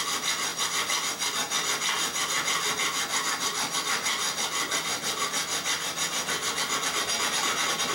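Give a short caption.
Hand file rasping back and forth in quick strokes on the edge of a sheet-metal printer part, easing an opening that is still too tight to seat its rail.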